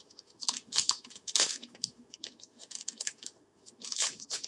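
Foil wrapper of a Pokémon booster pack crinkling and crackling in the hands as it is opened, in short irregular bursts, loudest near the end.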